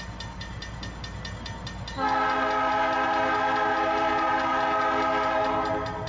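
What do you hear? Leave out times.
Morristown & Erie MP15DC diesel switcher approaching with its EMD 12-cylinder two-stroke engine rumbling, while a grade-crossing bell rings in quick, even strokes.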